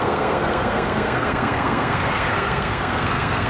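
Steady road traffic noise: a continuous rumble and hiss with no distinct events.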